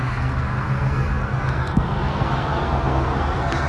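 Steady low outdoor background rumble with a faint hum, and a faint click about two seconds in.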